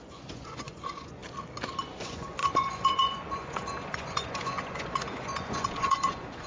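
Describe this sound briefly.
A large dog eating from a metal dish: many small clicks and knocks of chewing and of its muzzle against the dish, with a bell clinking irregularly throughout.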